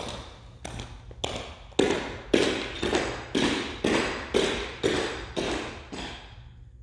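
Footsteps of clogging shoes with metal taps on a hardwood floor, about two steps a second, each sharp tap followed by a long echo in a large hall. They grow louder, then fade out about two-thirds of the way through.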